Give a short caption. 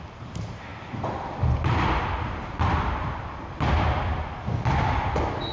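A basketball is dribbled on a gym floor.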